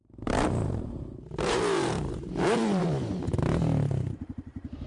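Motorcycle engines revving in four short, loud blips, each sweeping up and falling back in pitch. An uneven, pulsing idle follows about four and a half seconds in, then one more loud burst near the end.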